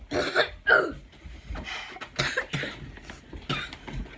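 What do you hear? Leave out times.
A person coughing and clearing their throat in a string of short coughs.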